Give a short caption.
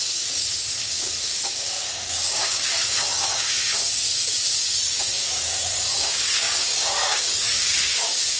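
A steady high hiss runs through the workshop.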